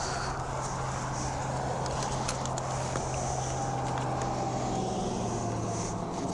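Honda Africa Twin's parallel-twin engine running at low speed under steady road and wind noise, its note dropping a little about four and a half seconds in as the bike slows on the road shoulder.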